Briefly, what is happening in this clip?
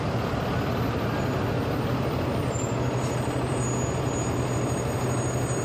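Emergency-vehicle siren wailing, rising and falling in pitch.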